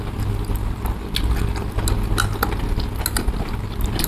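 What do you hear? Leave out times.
Eating sounds from a bowl of instant noodle soup: forks and spoons clicking against ceramic bowls and chewing.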